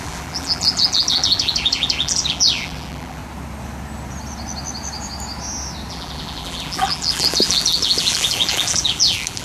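Common chaffinch singing two full songs about six seconds apart, each a run of quick notes falling in pitch and ending in a fast downward flourish.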